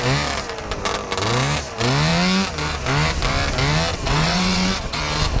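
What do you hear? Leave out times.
Two-stroke snowmobile engine under way on a trail, its revs climbing and dropping back over and over as the throttle is worked, with wind and bumps buffeting the microphone.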